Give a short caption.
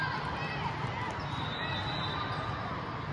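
Indoor volleyball rally: the ball is struck by hands and forearms and sneakers squeak on the court, over a steady babble of voices echoing in a large hall.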